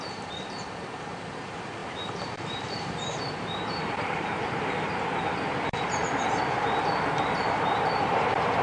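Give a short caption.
A train crossing a viaduct.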